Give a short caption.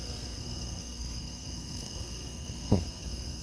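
Crickets chirping in a steady night chorus of several high-pitched trills over a low background rumble.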